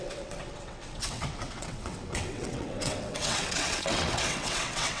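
Irregular clicks and knocks of tools and cooling tower parts being handled during assembly, getting busier about three seconds in.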